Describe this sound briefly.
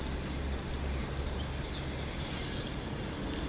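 Scattered small clicks and ticks of fishing tackle being handled while a lure is changed, over a low steady hum.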